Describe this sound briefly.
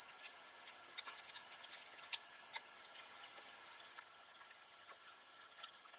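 Steady high-pitched insect buzz.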